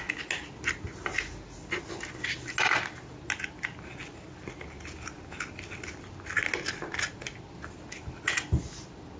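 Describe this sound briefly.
Handling noise from taking apart a small plastic car monitor: scattered clicks and clacks of the plastic housing, with short rustling scrapes of parts and cables between quiet gaps.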